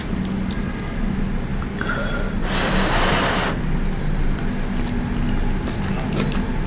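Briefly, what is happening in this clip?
Close-miked chewing of pan-fried noodles and vegetables, with many short wet mouth clicks.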